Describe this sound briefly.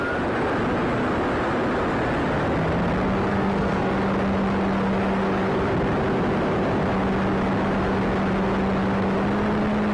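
Loud rushing noise from the propeller of a depron Piper J3 RC model plane, heard from right behind the propeller.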